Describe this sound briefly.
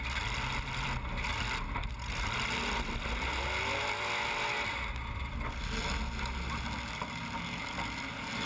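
Demolition derby car's engine running hard through open exhaust pipes that stick straight up through the hood.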